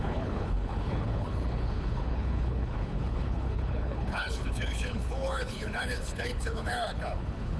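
City traffic noise: a steady low rumble of road vehicles. A person's voice starts speaking over it about four seconds in.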